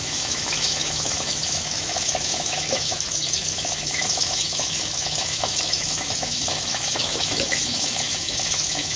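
Battered catfish deep-frying in a pan of hot oil: a steady sizzle with scattered small crackles and pops.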